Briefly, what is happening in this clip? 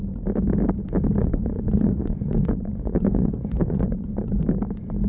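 Road bike climbing a steep, rough tarmac lane, heard through a bike-mounted camera: a steady tyre and road rumble with frequent small clicks and knocks from the bike and mount, and some wind on the microphone.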